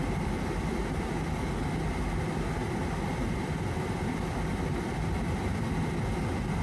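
Steady rush of air from the dashboard vent of a 2008 BMW X5, its climate-control blower fan running, with the idling engine's hum underneath.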